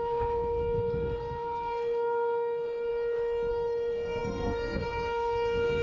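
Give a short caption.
A steady whining tone with several overtones holds at one pitch throughout, over a low rumbling noise.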